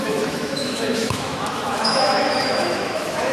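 Futsal game in a large indoor hall: a futsal ball struck once with a sharp thud about a second in, short high squeaks of shoes on the court floor, and players' voices in the background.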